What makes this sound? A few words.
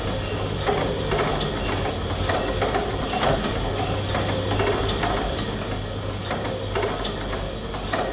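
sewing machine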